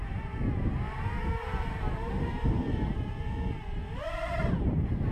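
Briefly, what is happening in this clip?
Blackout Mini H quadcopter's four 1806 brushless motors and 5-inch props whining in flight, the pitch wavering up and down as the throttle changes.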